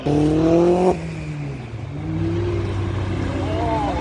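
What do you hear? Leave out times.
Sports car engines accelerating hard, one after another, climbing in pitch as they rev.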